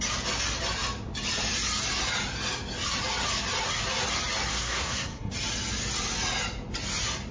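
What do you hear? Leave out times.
Wire whisk scraping and rasping through a thick chickpea-flour roux in a cast iron skillet, a steady stirring noise broken by several brief pauses, as milk is worked in to break it down into a sauce.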